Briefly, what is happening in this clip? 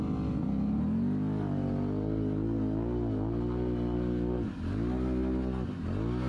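ATV engine revving through deep flood water.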